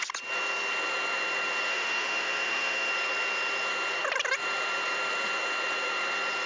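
Wood lathe running at reduced speed while 120-grit abrasive is held against the inside of the spinning bowl: a steady whirring hiss with a constant motor whine. A short wavering squeal sounds about four seconds in.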